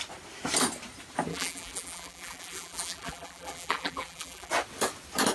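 Leather belt and holster rig being handled and put on around the waist: leather rustling with scattered clicks and clinks of metal hardware, the loudest about half a second in and near the end.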